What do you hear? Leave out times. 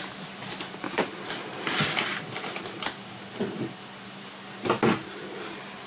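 A kitten playing around a plastic basket on a tiled floor, making scattered light taps, scuffs and rustles.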